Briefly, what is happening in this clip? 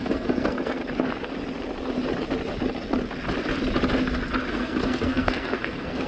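Mountain bike riding over a loose, rocky dirt trail: continuous rattling of the bike and crunch of the tyres on gravel and stones, with wind on the microphone. A steady low hum runs underneath.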